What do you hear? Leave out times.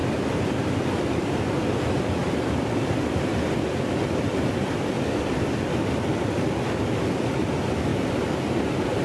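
Small waterfall cascading over rock ledges into a shallow stream: a steady rush of falling and splashing water.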